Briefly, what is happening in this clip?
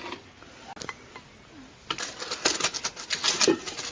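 Metal spatula scraping and knocking against a large aluminium kadai while stirring a thick fish curry, in irregular clusters of clatter.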